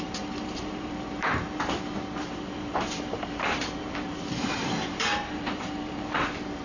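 Scattered knocks and clatters of a kitchen knife and cut vegetable pieces being handled on a wooden cutting board, about eight in all, the sharpest about one and a half seconds in. A faint steady hum runs underneath.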